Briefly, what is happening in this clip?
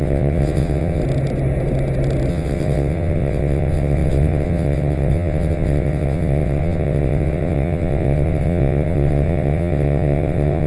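Car driving at a steady pace, heard from inside the cabin: a constant low engine drone with road and tyre noise.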